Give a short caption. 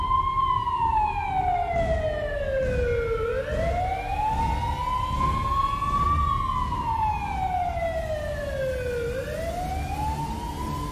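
Ambulance siren wailing.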